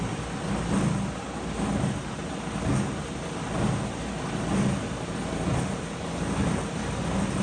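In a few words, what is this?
cable granulator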